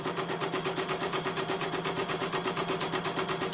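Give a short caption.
CNY E900 computerized embroidery machine stitching out lettering, its needle running in a rapid, even chatter while the embroidery arm steps the hoop. The sound is steady throughout.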